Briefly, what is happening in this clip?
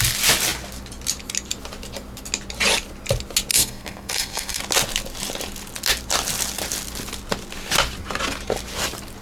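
Clear plastic shrink wrap being torn off a boxed set of trading cards and crinkled in the hands.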